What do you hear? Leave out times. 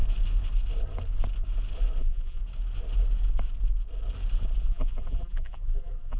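Wind buffeting the microphone of a helmet camera on a fast downhill mountain-bike run, with the bike's knocks and rattles as it rolls over a dry, bumpy dirt trail.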